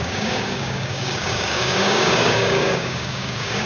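Several demolition-derby pickup trucks' engines revving and running loud together, swelling to their loudest around two seconds in and easing off about a second later.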